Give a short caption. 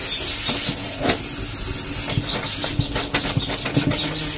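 Wooden cooking stick (mwiko) stirring and pressing stiff ugali dough in a pot, giving irregular soft knocks and scrapes.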